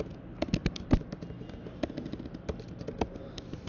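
Typing on a computer keyboard: a quick run of sharp key clicks in the first second or so, then lighter, scattered key taps.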